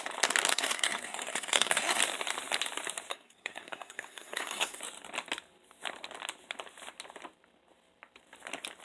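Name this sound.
plastic packaging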